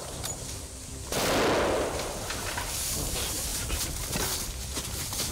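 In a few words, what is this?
rifle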